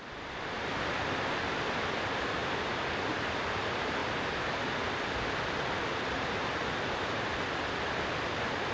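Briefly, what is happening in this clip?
Steady outdoor ambience.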